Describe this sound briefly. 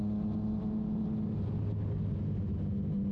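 Yamaha XSR900 three-cylinder engine through an Arrow aftermarket exhaust, recorded right at the silencer while riding.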